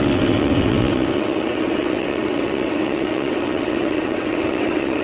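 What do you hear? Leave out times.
An engine running steadily.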